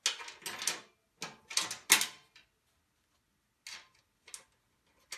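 Metal clinking and rattling in several short bursts as a skid plate and its bolts are fitted to the side of a snowblower's auger housing by hand.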